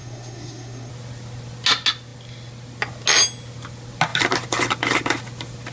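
Kitchen utensils and spice containers clinking and knocking: two sharp clicks, a louder clink with a short metallic ring, then a quick run of small rattling clicks.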